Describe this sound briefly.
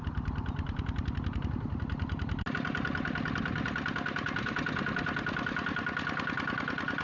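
Kubota RT140 walking tractor's single-cylinder diesel engine chugging steadily with rapid, even firing pulses as it pulls a plough through the soil. Its note and loudness shift abruptly a few times.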